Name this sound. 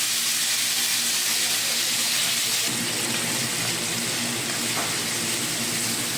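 frying food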